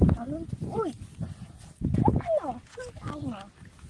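Children's voices in short, untranscribed calls and exclamations with rising and falling pitch, in two louder bursts, one at the start and one about halfway through, then quieter.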